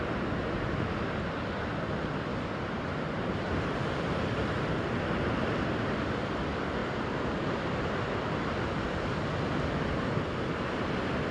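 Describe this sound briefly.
Steady rush of wind buffeting the microphone over lapping harbour water.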